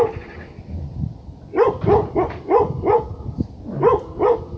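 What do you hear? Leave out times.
A pack of stray dogs barking in quick bursts of four or five barks, with pauses between the bursts.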